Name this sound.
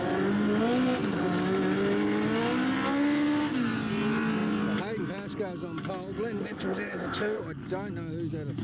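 race car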